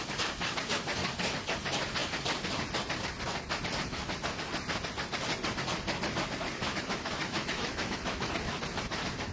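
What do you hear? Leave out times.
Steam locomotives working hard side by side: a rapid, steady beat of exhaust chuffs with loud steam hiss.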